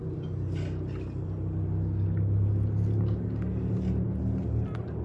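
A steady low machine drone with an engine-like hum, swelling slightly in the middle and easing off near the end.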